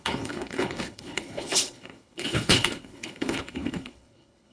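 A wooden spatula scraping and knocking around a cast iron wok: a quick, irregular run of clacks and scrapes that stops about four seconds in.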